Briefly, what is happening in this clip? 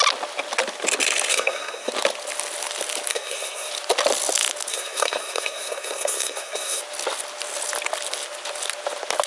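Small wooden lure body being hand-sanded against a sheet of sandpaper: soft, irregular scratching and rubbing with small clicks.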